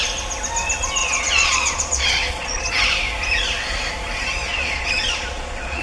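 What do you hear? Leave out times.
Birds calling.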